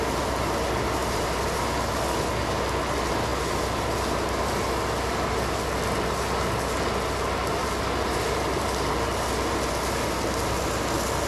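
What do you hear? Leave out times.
Stone slinger truck throwing 3/4-inch crushed stone: a steady rushing rattle of gravel showering down onto the trail and pile, over the truck's engine and conveyor running.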